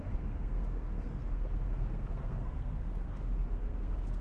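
City street ambience in the rain: a steady rush of traffic and wet tyre noise, with faint voices of people passing.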